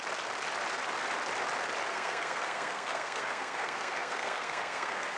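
Studio audience applauding steadily, a dense, even patter of many hands clapping.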